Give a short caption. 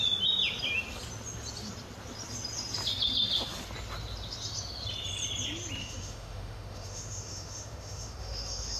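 Songbirds singing in short, repeated trilled phrases.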